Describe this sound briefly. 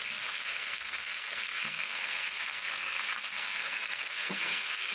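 Hot oil sizzling steadily in a large metal cooking pot, with cumin seeds, dried red chillies and curry leaves frying in it. Ginger-garlic paste is dropped in and stirred with a metal ladle.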